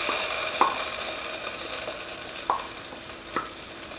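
Ground masala paste sizzling as it hits hot ghee in a nonstick kadai, with about four short scrapes of a spoon and wooden spatula against the pan as the paste is stirred in.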